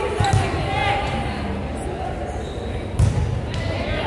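A volleyball being hit twice, a light hit about half a second in and a sharp, loud smack about three seconds in, ringing briefly in the gymnasium.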